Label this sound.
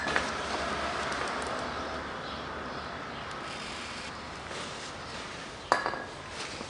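aerosol spray can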